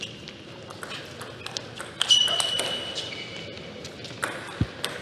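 Table tennis ball clicking off the bats and table during a rally, at irregular intervals, with players' shoes squeaking on the court floor. The longest squeak comes a little over one and a half seconds in, right after a sharp click.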